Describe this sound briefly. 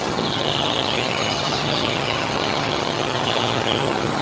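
Forest ambience.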